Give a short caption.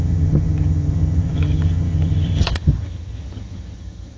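Loud electrical mains hum with a stack of steady overtones.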